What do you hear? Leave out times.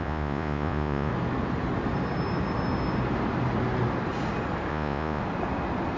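Street traffic with city buses and cars running past.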